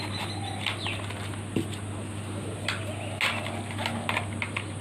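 Plastic parts of a toy drone clicking and knocking together as they are handled and fitted. There are a few sharp clicks spread through, the loudest a little past the middle.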